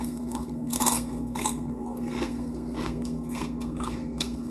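Close-up crunching and chewing of Doritos tortilla chips loaded with toppings: sharp crisp crunches, the strongest as the first bite goes in and about a second later, then smaller crunches as the mouthful is chewed.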